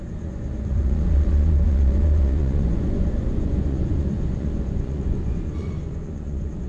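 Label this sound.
rumble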